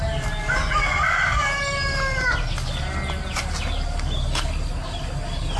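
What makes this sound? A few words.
rooster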